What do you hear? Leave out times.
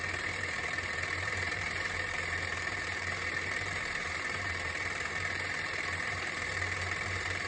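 Meccano MEC1 toy steam engine running steadily under steam, driving a model windmill through chain-and-sprocket reduction gearing; an even, unchanging running noise with a hiss.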